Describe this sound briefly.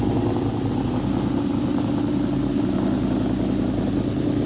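Supercharged 4.6-litre DOHC V8 of a 2004 SVT Cobra with Stage 3 cams, longtube headers, off-road H-pipe and Borla Stinger cat-back exhaust, idling loud just after a cold start.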